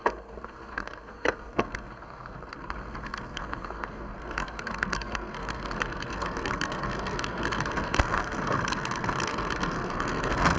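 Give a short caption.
Mountain bike riding over a dirt track, heard from a camera mounted beside the rear wheel: rolling tyre noise, wind and rattling of the bike and mount.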